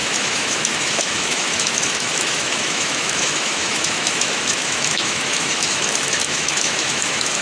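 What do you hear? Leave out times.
Steady rain falling on a wet concrete drain channel and the grass beside it: an even hiss dotted with many small drop splashes.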